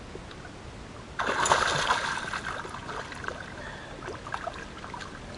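Hooked northern pike thrashing in shallow water as it is reached for by hand: a sudden splash about one and a half seconds in, fading into sloshing and dripping water.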